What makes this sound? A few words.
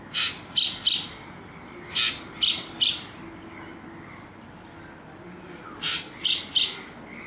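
bird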